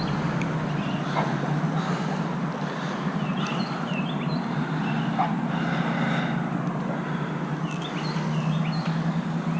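Chainsaw engine idling steadily after a cut, while a bird chirps in short curved phrases that recur every few seconds.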